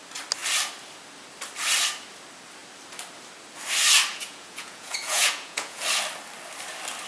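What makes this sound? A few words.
adhesive spreader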